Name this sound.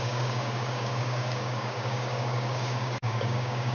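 fan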